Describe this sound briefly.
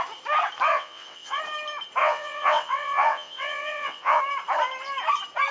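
Pack of beagles baying on a rabbit's trail.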